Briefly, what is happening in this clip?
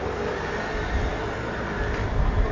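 City street ambience: a steady low rumble of traffic, with faint voices of passers-by.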